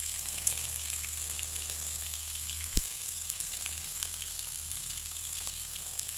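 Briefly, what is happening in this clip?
Pork-stuffed squid sizzling in hot oil in a frying pan over medium heat: a steady crackling hiss, with a few sharp clicks.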